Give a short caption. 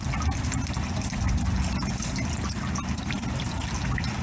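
Rainwater dripping and trickling: a steady dense patter of drops over running water.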